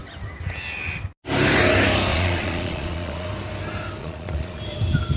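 Birds calling outdoors. The sound drops out completely for a moment about a second in and comes back suddenly louder.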